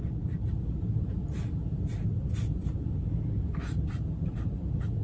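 Paintbrush loaded with acrylic paint stroking across paper: a series of faint, short scratchy swishes, over a low steady room hum.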